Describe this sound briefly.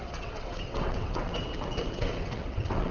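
Boxers' feet stepping and shuffling on a raised boxing-ring floor: irregular soft knocks and taps, over the steady murmur of a sports hall.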